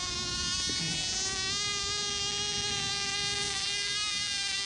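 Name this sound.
model airplane engine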